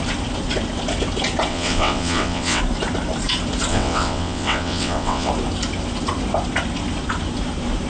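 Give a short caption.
Two pigs eating pickled beets and eggs from metal pans: irregular wet chewing and smacking, with quick clicks of snouts and teeth against the pans, over a steady low hum.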